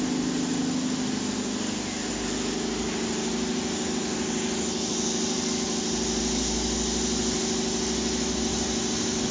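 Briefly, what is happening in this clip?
Paint spray gun hissing as air and paint are sprayed, over the steady hum of a running air compressor.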